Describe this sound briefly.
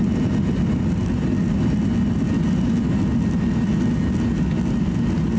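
Boeing 737-800 airliner on its takeoff roll, heard inside the cabin: the jet engines run steadily at takeoff power over a deep rumble.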